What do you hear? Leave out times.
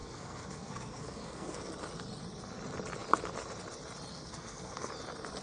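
Onewheel electric board rolling along a woodland trail.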